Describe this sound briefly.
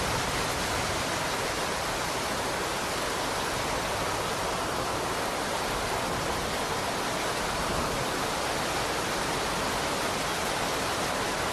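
Heavy rain falling steadily, an even, dense hiss.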